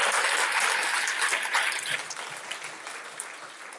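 Audience applauding, a dense patter of many hands clapping that dies away over the last two seconds.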